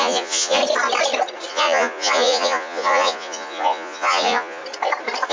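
Eating spaghetti: wet slurps and chewing in short, irregular bursts, with sharp clicks of a fork against the plate.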